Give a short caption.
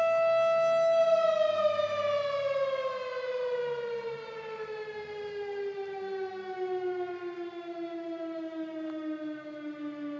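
Federal Signal fire siren: the tail of one wail falls.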